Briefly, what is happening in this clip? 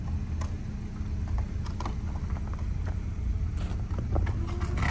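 Snow being scraped and scooped by hand off a car's trunk lid: scattered short crunches and scrapes over a steady low rumble.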